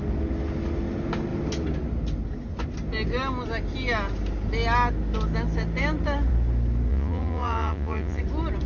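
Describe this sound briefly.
Motorhome engine and tyre noise heard from inside the cab while driving along an asphalt road.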